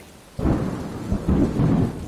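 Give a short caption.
Water dripping and trickling in a bronze-and-copper fountain, many small irregular drops over a faint steady hum.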